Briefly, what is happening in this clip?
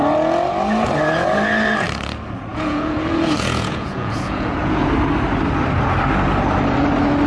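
A car engine pulling hard.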